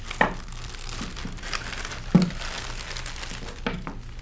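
Clear plastic accessory bag crinkling as it is pulled open and rummaged through, with about four sharper crackles standing out.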